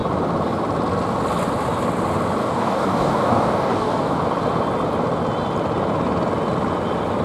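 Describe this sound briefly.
Engines of motor fishing boats running steadily under way, an even, unbroken drone.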